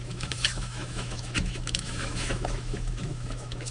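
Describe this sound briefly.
Electrical tape being pulled off the roll and wound around a suction line temperature sensor on a copper refrigerant line, a run of short rips and crackles.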